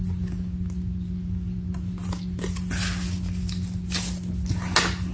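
Soft, scattered rustles of paper and fabric journal pages being handled, a few light brushes and taps over a steady low hum.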